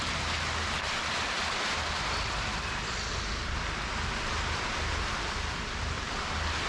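Wind buffeting the microphone with an uneven low rumble, over a steady hiss of small waves washing onto a stony shore.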